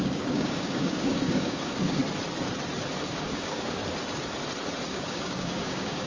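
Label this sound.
thunderstorm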